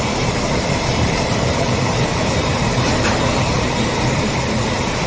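Taki 1000 gasoline tank wagons of a freight train rolling past: a steady rumble of steel wheels on the rails, with one sharp click about three seconds in.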